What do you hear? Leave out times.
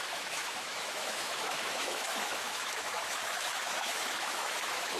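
Lake water gently lapping against a boat's hull, a steady wash broken by many small soft splashes.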